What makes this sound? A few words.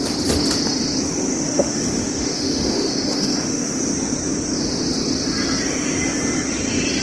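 rooster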